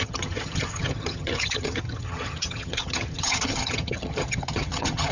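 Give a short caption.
Hands tearing and pulling apart a roast suckling pig, with many small irregular crackles and clicks from the meat and skin.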